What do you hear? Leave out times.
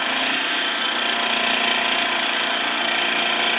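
Double-knife CNC wood lathe turning a wooden spindle: the knives shave the spinning wood with a loud, steady hiss over the machine's running whine.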